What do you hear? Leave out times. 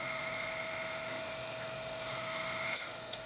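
Steady hum of a camshaft grinding machine running while the tooling is aligned, the wheel not yet cutting, with a few soft brief swishes.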